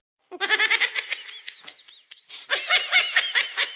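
A person laughing in quick, high-pitched giggles. It starts about half a second in, fades a little in the middle, and comes back louder near the three-second mark.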